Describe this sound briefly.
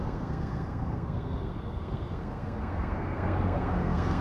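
Steady road traffic noise from vehicles passing on a busy road.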